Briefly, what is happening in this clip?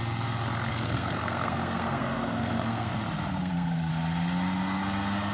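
Kolb ultralight's pusher engine and propeller running steadily as the aircraft taxis on grass.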